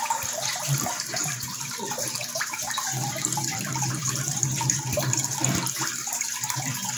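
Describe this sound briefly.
Steady running water in a turtle tank, an even trickling hiss.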